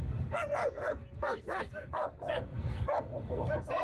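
Police K9 dog barking in a rapid string of short barks through the whole stretch.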